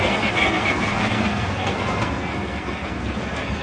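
Model railway locomotive running along the layout's track: a steady whir of its small electric motor and wheels on the rails, with a thin high whine.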